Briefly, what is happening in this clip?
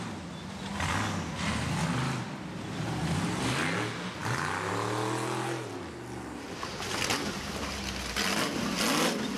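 Rock bouncer buggy's engine revving hard, up and down again and again, as it claws up a rocky hill climb.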